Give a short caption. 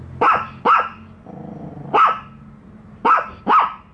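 Small dogs (a Yorkshire terrier puppy and a Chihuahua) barking in short, sharp yaps, about a dozen, often two in quick succession, at an unfamiliar toy dog.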